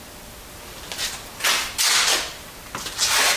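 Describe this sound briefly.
A few short, irregular scrapes and knocks of cedar wood pieces being handled and shifted, with quiet gaps between them.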